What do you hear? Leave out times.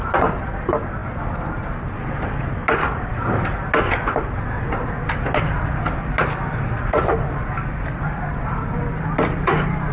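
Heavy butcher's cleaver chopping buffalo trotters on a round wooden chopping block, splitting the bone. There are about two dozen sharp, irregular chops, often in quick pairs, with short pauses between them.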